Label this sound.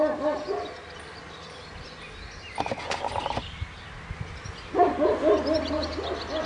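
animal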